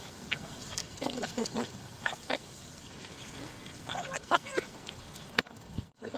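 Short animal calls in clusters, about a second in and again around four seconds in, with a single sharp knock shortly before the end.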